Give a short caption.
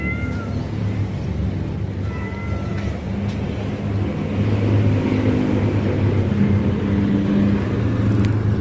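Stray cats meowing.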